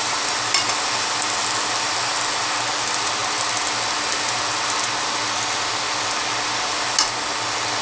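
Pecan pancake sizzling in oil in a nonstick frying pan, a steady hiss, with a spatula knocking against the pan twice: about half a second in and, louder, near the end.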